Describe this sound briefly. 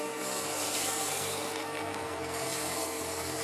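Shop vacuum running and drawing soapy water and air through a 3D-printed cleaning wand and hose as the wand is worked over the adding machine's keyboard felt. A steady motor whine sits under a hiss of suction that rises and falls.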